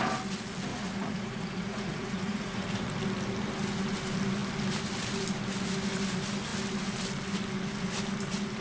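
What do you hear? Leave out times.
Steady low machine hum and hiss of a busy street-food kitchen, with a few light clicks of metal tongs and utensils.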